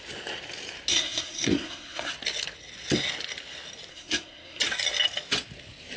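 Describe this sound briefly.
A long steel digging bar striking and scraping into stony gravel.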